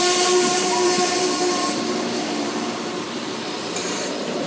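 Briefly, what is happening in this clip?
Amtrak passenger train's stainless-steel coaches rolling past at close range, with a steady squealing tone from the wheels over the rolling noise. It fades as the train draws away.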